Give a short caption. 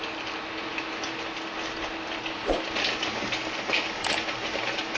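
Thick tomato sauce simmering in a steel pan, bubbling and popping in a steady patter of small crackles over a steady hum.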